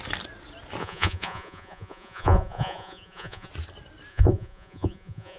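Rough stones being handled and set in a trench, knocking against each other: two loud sharp knocks about two and a half and four and a half seconds in, with smaller clicks and scrapes of rock and gravel between.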